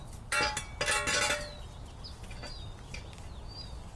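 Heavy metal clanks with a ringing tail, a few in quick succession about half a second to one and a half seconds in: a Toyota 4Runner e-locker rear axle housing being set down on steel jack stands. Faint bird chirps follow.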